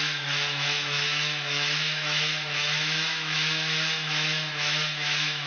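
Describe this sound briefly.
Car engine held at high revs during a burnout, with the spinning tyres hissing and scrubbing on wet concrete.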